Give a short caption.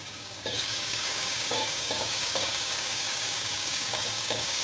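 Stir-frying in a wok: food sizzling in hot oil while a spatula scrapes and tosses it, with scattered knocks of the spatula on the wok.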